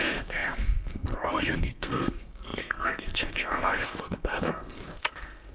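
Close-microphone ASMR whispering into a handheld recorder, unintelligible and breathy, with scattered clicks and crackles throughout.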